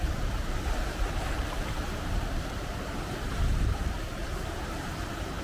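Steady rush of whitewater in the rapids of a glacier-melt river.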